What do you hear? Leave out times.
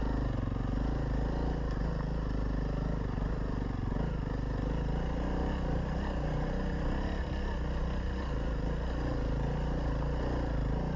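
Honda CRF300L's single-cylinder engine running steadily under load on a steep, rocky off-road climb.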